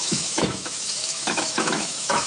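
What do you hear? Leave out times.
Hot oil sizzling steadily in a frying pan as food fries, with a handful of sharp pops and crackles breaking through the hiss.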